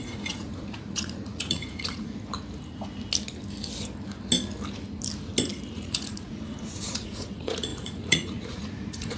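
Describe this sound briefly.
Close-up eating of chowmein noodles: wet chewing and biting with some crunch, and frequent small clicks and scrapes of a metal fork on a plate, over a steady low hum.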